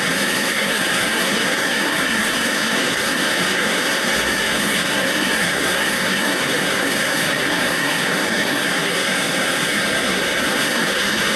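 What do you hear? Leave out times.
Handheld gas torch burning with a steady rushing hiss, its flame played on a gasoline stove's metal fuel tank to weld a repair.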